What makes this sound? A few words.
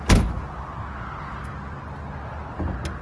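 car latch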